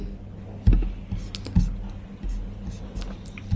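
Scattered soft clicks from working a computer's mouse and keys, about eight spread unevenly across the few seconds, over a faint low hum.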